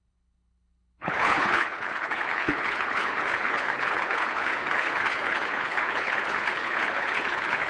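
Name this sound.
crowd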